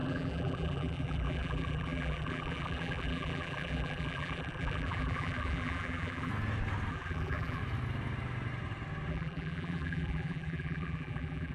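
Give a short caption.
Suzuki King Quad 750 ATV's single-cylinder four-stroke engine running as it is ridden along a dirt trail. Its note shifts a little with the throttle.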